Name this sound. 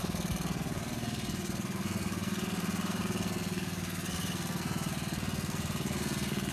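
engine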